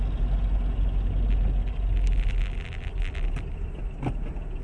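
Car on the move: steady low rumble of engine and road noise, with a cluster of quick clicks and rattles about halfway through and one sharp knock a little after three and a half seconds in.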